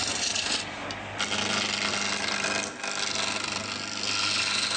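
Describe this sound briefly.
Wood lathe turning: a hand-held chisel cutting a spinning wooden table-leg blank, a rasping, hissing scrape of shavings over a low steady hum.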